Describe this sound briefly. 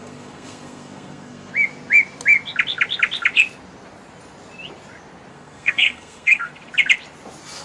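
A bird singing in repeated phrases.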